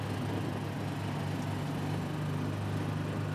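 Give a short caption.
Gator utility vehicle's small engine running steadily as it drives.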